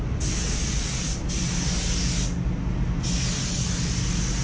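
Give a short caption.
Gravity-feed spray gun spraying paint: a steady hiss of air and atomised paint that breaks off briefly several times as the trigger is released.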